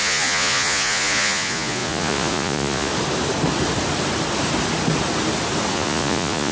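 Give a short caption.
Floodwater rushing and splashing, a steady hissing rush.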